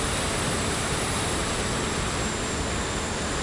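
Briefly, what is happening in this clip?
Onboard a radio-controlled model plane in flight: a loud, steady rush of air over the camera with the motor's high whine on top.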